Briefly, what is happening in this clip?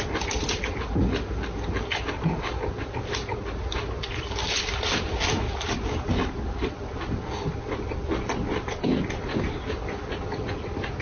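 Raw lettuce leaves being bitten and chewed, with scattered crisp crunches and a few louder ones now and then.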